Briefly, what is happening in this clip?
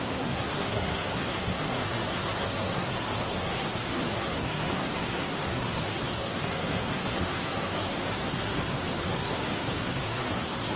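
Small forest waterfall rushing steadily over boulders: a loud, even roar of white water.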